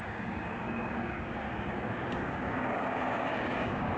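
Rushing noise of a passing vehicle that grows gradually louder, loudest about three seconds in.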